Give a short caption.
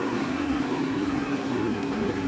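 Hitachi EX200 hydraulic excavator's diesel engine running under working load, a steady drone whose tone shifts as the hydraulics swing the arm and dump the bucket.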